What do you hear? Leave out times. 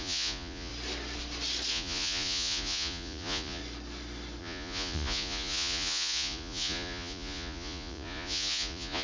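Sleeves and forearms sliding and rubbing against each other in a sticky-hands (chi sao) drill.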